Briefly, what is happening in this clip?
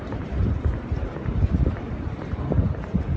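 Street ambience picked up by a phone carried while walking: indistinct voices of people nearby over a low wind rumble on the microphone, with traffic in the background.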